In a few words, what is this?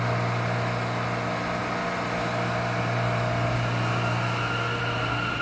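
subway train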